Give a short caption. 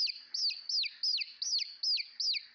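A turkey gobbling.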